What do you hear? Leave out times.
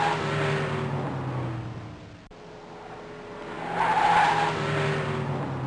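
A car driving past.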